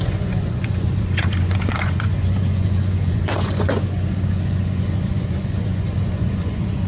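Steady low hum in the background, with a few brief clicks and scratchy knocks from pencils and hands working on drawing paper; the sharpest pair comes a little past the middle.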